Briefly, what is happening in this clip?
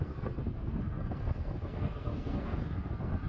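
Wind buffeting a handlebar-mounted camera's microphone while a mountain bike rolls along a paved road: a steady, loud rumble with a faint steady tone running through it.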